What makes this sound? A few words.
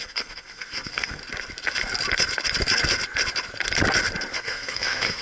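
paintball gun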